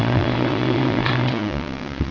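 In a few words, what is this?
motor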